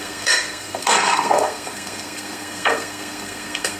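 Metal ladle clinking against a cooking pot as boiled chicken pieces are lifted out of the stock: four sharp clinks, the second trailing into a brief scrape.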